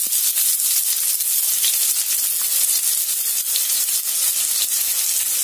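Diced onion sizzling steadily in hot olive oil in a wok, with many small pops and crackles through the hiss.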